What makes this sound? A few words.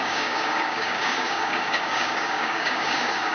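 printing press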